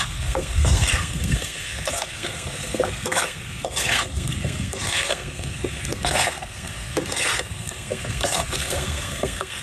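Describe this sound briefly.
Pork belly and green chillies stir-frying in a metal wok: steady sizzling.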